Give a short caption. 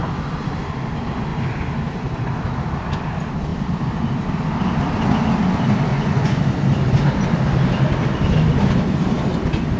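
SANY hydraulic excavator's diesel engine running steadily as it digs.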